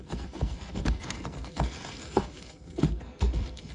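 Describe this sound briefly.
Hands fitting a curtain onto a cat shelter box: irregular light knocks and thumps with rubbing and handling noise.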